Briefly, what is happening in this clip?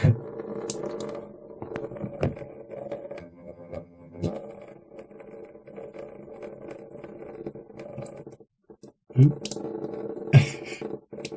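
A man's steady throaty drone from his open mouth during a nasal saline rinse with a NeilMed squeeze bottle, with saline dripping and splashing as it drains from his nostril.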